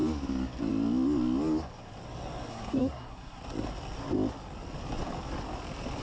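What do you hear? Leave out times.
2015 Beta 250RR two-stroke dirt bike engine revving in short bursts that rise and drop again and again as the throttle is opened and shut, with brief cuts between them.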